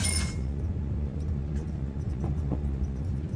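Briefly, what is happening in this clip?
Cabin noise in a Boeing 787 during takeoff: a steady deep rumble of the engines and rushing air as the jet races down the runway and climbs out.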